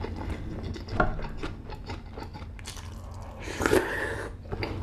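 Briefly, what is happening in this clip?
A person chewing and biting food close to the microphone.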